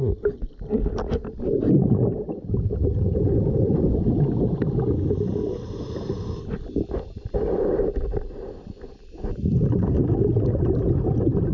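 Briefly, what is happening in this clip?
Scuba diver's breathing heard underwater.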